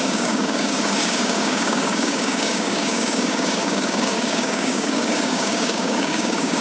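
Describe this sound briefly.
Eurocopter EC130 B4 helicopter running on the ground with its main rotor turning: a steady, loud turbine whine over the rotor's rushing noise, holding the same level throughout.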